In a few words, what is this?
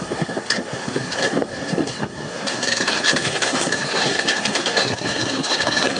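metro train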